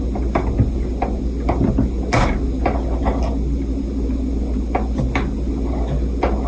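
Scattered small clicks and taps from hands working the fabric and parts of a sewing machine that is not running, with one sharp click about two seconds in.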